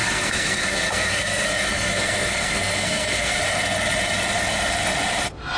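Tap water running steadily into an electric kettle, stopping abruptly about five seconds in.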